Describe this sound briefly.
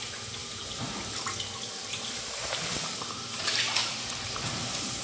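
Water splashing and dripping as a live fish is lifted out of a water-filled live-well bag and moved into an aquarium.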